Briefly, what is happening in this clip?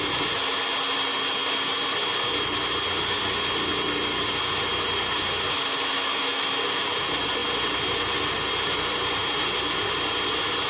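Benchtop drill press running at a steady speed with a small router bit, its motor giving a constant high whine, as a small strip of wood is fed past the bit to cut trim molding.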